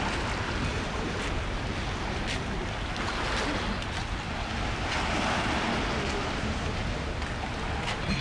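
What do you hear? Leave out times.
Small waves washing onto a pebble beach in slow swells, with wind rumbling on the microphone.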